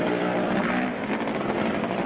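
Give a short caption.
Motocross motorcycle engines revving hard as they race past, several engines at once, their pitch rising and falling with each throttle change.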